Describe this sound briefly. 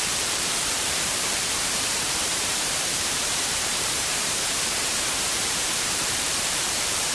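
Loud, steady static hiss like white noise.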